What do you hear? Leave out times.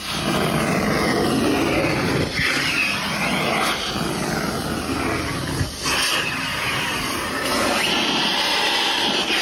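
Carpet-extraction stair tool and vacuum hose spraying and sucking water from carpeted stairs: a steady rushing hiss of suction that shifts in pitch as the tool moves, dropping away briefly a few times when it lifts off the carpet.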